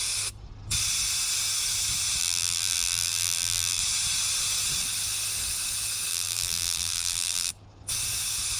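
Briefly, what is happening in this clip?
Air hissing steadily out of a car tyre's valve through a brass tyre deflator with a dial pressure gauge, as the tyre is aired down.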